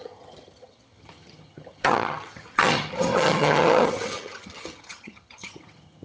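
A sharp knock about two seconds in, a glass set down on a wooden table. It is followed by a man's loud, drawn-out groan, the strain of having just finished a huge portion of very spicy food.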